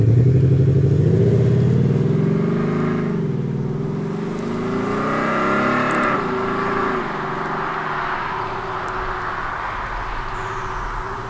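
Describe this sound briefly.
Mercedes-Benz S400d diesel driven hard, its engine note overlaid by a retrofitted active sound generator (exhaust actuator plus in-cabin RSE) playing a scratchy V8-style sound file in Sport mode. The pitch rises and falls over and over during the first part, drops back.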